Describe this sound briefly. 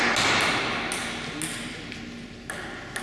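Table tennis balls clicking on tables and bats.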